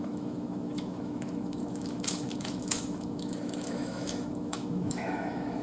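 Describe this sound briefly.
Boiled blue crab being cracked and picked apart by hand: scattered sharp snaps of shell breaking, with wet squishing and sucking of the meat. A faint steady low hum sits beneath.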